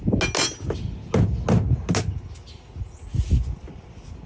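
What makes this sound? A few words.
mallet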